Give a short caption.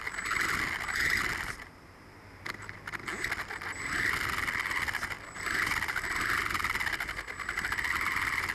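Losi 1/24-scale RC car's brushless motor and drivetrain running, heard close up from a camera mounted on the car. The sound swells and fades as the throttle changes.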